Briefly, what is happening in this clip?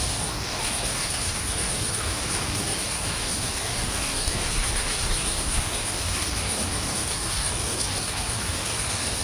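Steady ambient noise: a low rumble and hiss under a continuous high-pitched whine that drops out briefly a few times, with no clear animal call.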